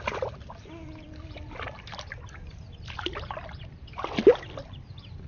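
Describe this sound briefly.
Shallow river water splashing and sloshing in about a dozen short, irregular bursts.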